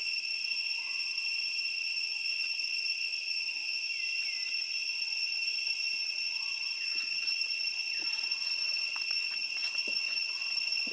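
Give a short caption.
Steady high-pitched insect drone from the surrounding vegetation, with a few faint short calls and clicks scattered through it.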